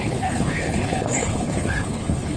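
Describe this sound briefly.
Pony's hooves striking the sand of a riding arena in an uneven run of soft thuds as it moves off under its rider.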